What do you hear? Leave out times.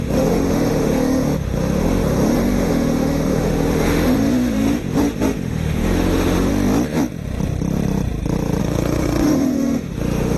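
Off-road dirt bike engine pulling under changing throttle, its pitch rising and falling with short drops as the rider works over the trail.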